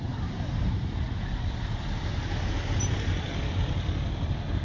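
Motorcycle engines running at low speed close by, a steady low rumble.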